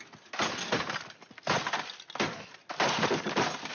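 A laptop being smashed with a hammer on pavement: about six hard blows, each with a crack and a clatter of breaking pieces.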